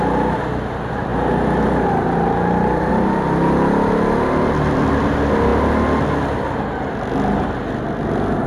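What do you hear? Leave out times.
Go-kart engine heard from onboard, its pitch rising in long glides as the kart accelerates and falling away as it slows for corners, several times over.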